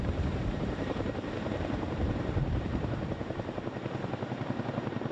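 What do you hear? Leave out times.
Army CH-47 Chinook tandem-rotor helicopter flying with an underslung load.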